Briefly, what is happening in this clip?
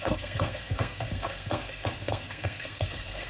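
Food sizzling as it fries in a wok over a gas flame.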